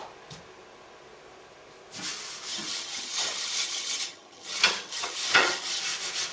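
Flour being scattered and spread across a metal baking sheet by gloved hands: a rough, scratchy rubbing that starts about one and a half seconds in, with a few sharper scrapes.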